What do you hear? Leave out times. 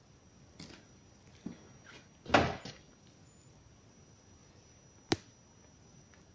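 A few scattered soft knocks and rustles.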